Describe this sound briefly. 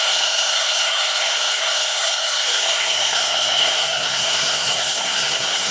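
5 hp Kawasaki small gasoline engine running steadily at speed on a homemade disc-brake dyno.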